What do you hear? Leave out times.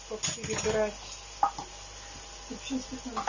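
Glasses and cutlery clinking and clattering as they are picked up and put away.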